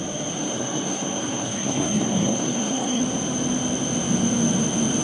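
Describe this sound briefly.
E7 series Shinkansen train pulling slowly into the platform.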